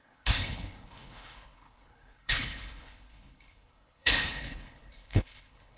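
Three sharp thumps, about two seconds apart, each dying away over about a second: hands slapping a photo poster flat against a wall.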